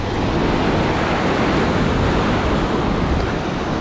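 Rough ocean surf: waves breaking and washing up the beach in a steady rush of noise.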